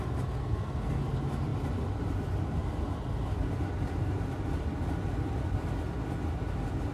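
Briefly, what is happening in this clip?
Steady low background noise, like a fan or machinery running.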